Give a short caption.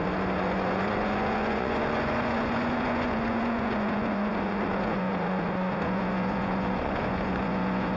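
2016 Yamaha R1's crossplane inline-four engine running at track speed, its pitch sliding down and up with the throttle through a series of corners.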